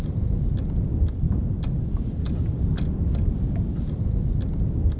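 Low, steady wind rumble on an outdoor microphone, with scattered small clicks and ticks.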